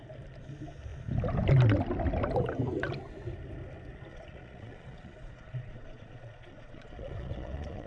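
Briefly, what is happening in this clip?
Scuba diver breathing through a regulator underwater.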